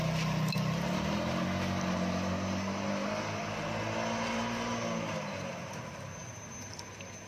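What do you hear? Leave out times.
A motor vehicle engine running.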